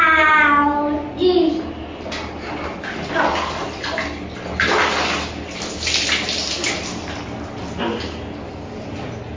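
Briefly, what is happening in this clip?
Water splashing and being tipped out of a plastic tub, in several short splashes over a low running-water noise.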